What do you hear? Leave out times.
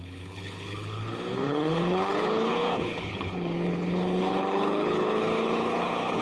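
Twin-turbocharged 5.2-litre flat-plane-crank V8 of a 2019 Shelby GT350 running on a chassis dyno. It starts quiet.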